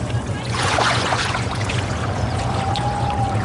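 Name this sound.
sea waves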